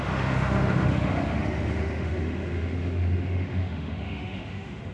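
An engine running with a steady low hum, louder in the first few seconds and easing off toward the end.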